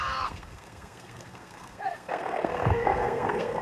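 A small child's voice: a short, high-pitched squeal right at the start, then, a little past halfway, a longer rough, noisy cry.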